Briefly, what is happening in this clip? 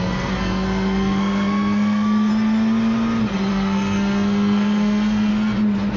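Opel Astra TCR race car's turbocharged four-cylinder engine heard from inside the cabin, pulling in a high gear with its pitch climbing slowly.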